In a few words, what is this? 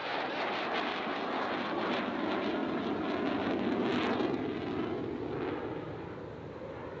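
jet aircraft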